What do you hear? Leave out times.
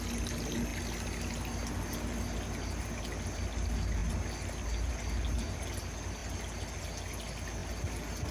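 Water pouring and trickling steadily into a pond, a continuous splashing stream.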